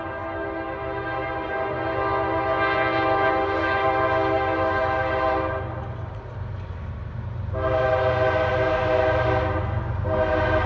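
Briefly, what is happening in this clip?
Diesel freight train's multi-note locomotive horn sounding for a road grade crossing in three blasts.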